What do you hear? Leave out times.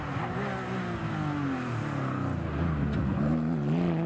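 Porsche 911 rally car's air-cooled flat-six at full effort. It revs up through two quick upshifts.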